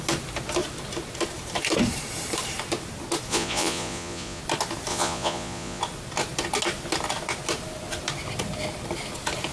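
Irregular light clicks and taps from a small screwdriver and plastic parts on the underside of an HP ProBook 6360b laptop as the cooling fan is fitted and screwed back in.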